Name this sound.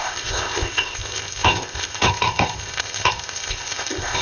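boiling pot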